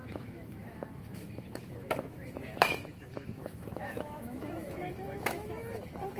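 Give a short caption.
Outdoor ballfield ambience: a background murmur of spectators' voices, broken by several sharp knocks.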